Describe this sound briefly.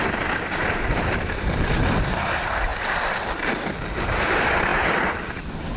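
Skis scraping and hissing on packed snow with wind noise on the microphone, swelling and easing turn by turn as the skier descends.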